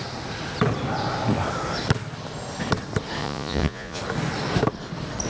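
A basketball bouncing on a rubberized court: a handful of sharp thuds at uneven intervals.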